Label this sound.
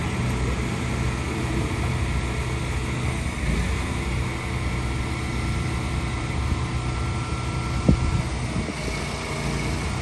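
semi truck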